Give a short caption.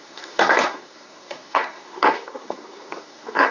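Hands handling a small wooden box and small plastic toy figures: an irregular series of clicks, knocks and rubbing as the hinged lid with its metal clasp is worked and the toys are picked up and set down.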